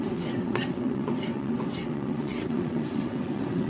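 A chef's knife chopping small tomatoes on a wooden cutting board: a run of irregular short cutting strokes through the tomato onto the board, over a steady low hum.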